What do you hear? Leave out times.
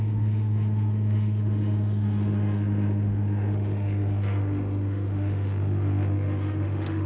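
A boat motor running in a steady, even hum.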